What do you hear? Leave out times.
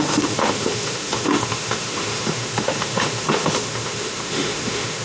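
Lego bricks and plates handled and fitted together, giving faint, scattered plastic clicks and knocks at irregular intervals.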